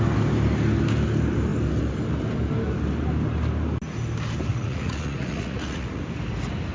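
Road traffic with a motor vehicle engine running steadily close by, a low even hum, with a brief drop-out about halfway through.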